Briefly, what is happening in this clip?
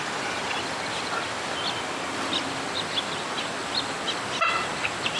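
Birds calling around a cattail-lined pond.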